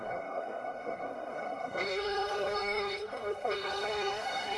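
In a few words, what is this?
train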